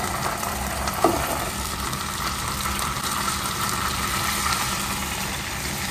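Marinated chicken sizzling steadily in dark sauce in a frying pan. A single sharp knock comes about a second in.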